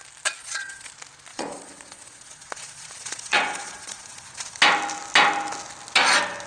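Fried rice sizzling on a Camp Chef flat-top griddle while metal spatulas scrape and toss it across the steel plate. The sizzle is soft at first, then from about halfway there is a run of loud, ringing scrapes, about one every half second.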